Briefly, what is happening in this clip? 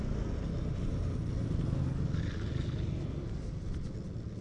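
Suzuki motorcycle engine running steadily at an easy cruising speed, heard from the rider's seat with wind and road noise over it.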